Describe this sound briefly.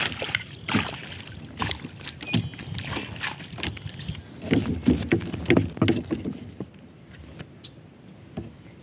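Water splashing as a rainbow trout is scooped into a wooden-framed landing net beside a plastic kayak.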